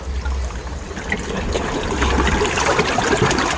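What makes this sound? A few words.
water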